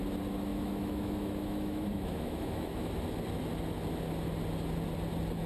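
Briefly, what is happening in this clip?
Porsche 944 Spec race car's four-cylinder engine at high revs, heard from inside the cockpit under heavy wind and road noise.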